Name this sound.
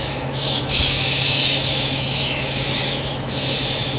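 bird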